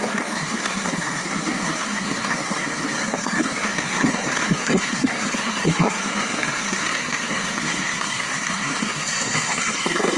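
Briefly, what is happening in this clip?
Underwater ambience picked up by a camera in its waterproof housing: a steady hiss with scattered irregular clicks and pops.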